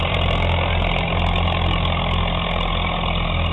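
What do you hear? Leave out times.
Farmall tractor engine running steadily under load as it drags a weight-transfer sled down a pulling track, gradually growing fainter as it moves away.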